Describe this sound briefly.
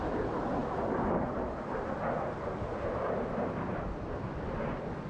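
F-16 fighter jet flying past overhead, its jet engine heard from the ground as a steady, deep rushing rumble with no clear tone.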